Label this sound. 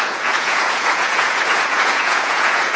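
applause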